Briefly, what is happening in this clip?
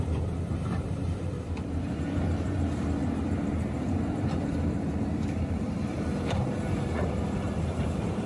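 Caterpillar 320C hydraulic excavator's diesel engine running steadily under digging load.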